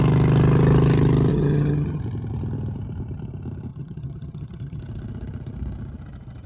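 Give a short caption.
570cc V-twin engine on a homemade motorized bicycle running as the bike is ridden past.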